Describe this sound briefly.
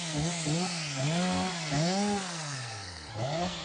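Two-stroke chainsaw being throttled up and down over and over.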